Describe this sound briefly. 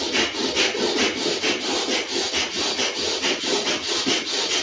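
A man doing bhastrika pranayama (bellows breath).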